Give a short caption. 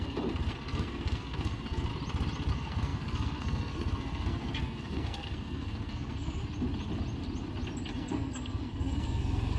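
Tractor's diesel engine running steadily with a rapid low throb.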